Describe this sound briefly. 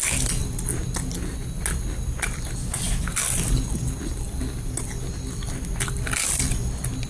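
Crisp papad being bitten and chewed.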